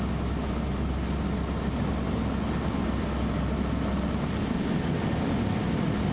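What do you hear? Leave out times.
Interior sound of a 2002 Blue Bird CS transit bus under way: its Cummins ISC straight-six diesel and Allison automatic transmission give a steady low drone over road noise, with a few brief body rattles.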